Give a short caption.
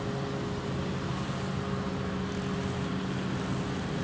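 Small petrol engine of landscaping equipment running steadily at a constant pitch, its level rising and falling a little as it is worked.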